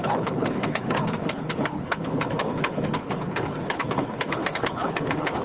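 Custom Coasters International wooden roller coaster train cresting its lift hill: rapid, even clacking of the lift and anti-rollback ratchet over the rumble of the train on the wooden track.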